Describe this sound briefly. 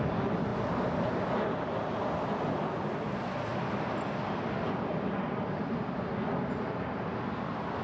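Emirates Airbus A380-800's four jet engines at taxi power as the aircraft rolls slowly past.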